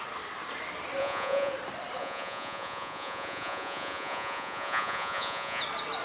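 Birds chirping: scattered short high chirps, with a quick run of falling chirps about five seconds in, over a steady low background hum.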